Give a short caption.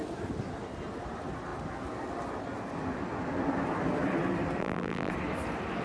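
Jet noise from the Snowbirds' CT-114 Tutor jets flying past: a loud rushing sound whose tone sweeps as the aircraft pass.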